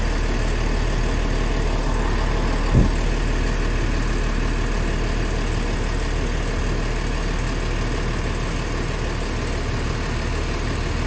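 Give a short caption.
Garbage truck's engine idling steadily at the curb.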